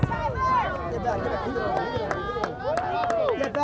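Spectators' voices on the sideline of a soccer game, several people talking and calling out at once, with a quick series of sharp clicks in the second half.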